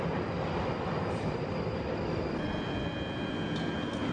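London Underground tube train pulling into the platform, running with a loud, steady rumble as it slows to a stop. From about two and a half seconds in, a high steady squeal sits over the rumble as the train brakes.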